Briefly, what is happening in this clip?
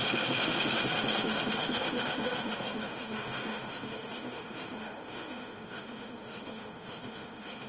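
Stuart No. 1 model vertical steam engine running on compressed air: a rapid, even patter of exhaust beats and moving parts with a steady hiss of escaping air.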